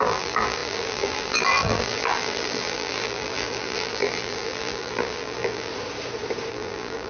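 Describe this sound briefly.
Diced tomatoes, carrot, poblano and onion sautéing in oil in a skillet with a steady sizzle.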